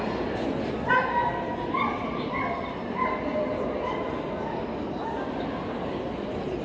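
A dog giving a run of short, high-pitched yips and whines. The loudest comes about a second in, several follow over the next few seconds, and another comes near the end.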